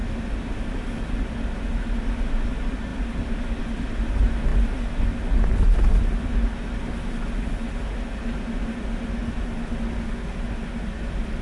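Car driving on rain-wet roads: steady low engine and road rumble with tyre hiss, getting louder briefly about four and six seconds in.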